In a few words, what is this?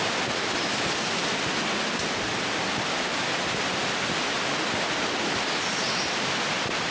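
stream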